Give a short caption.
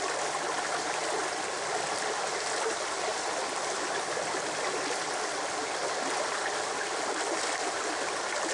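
Shallow brook babbling over rocks and stones, a steady even rush of water.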